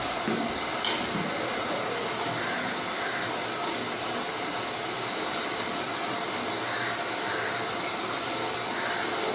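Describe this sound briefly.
Steady hiss of water boiling and steaming in a stainless-steel idli steamer.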